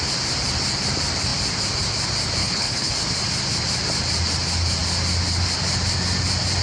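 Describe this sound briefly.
Steady high-pitched shrilling of cicadas in the pines, an unbroken rapidly pulsing buzz.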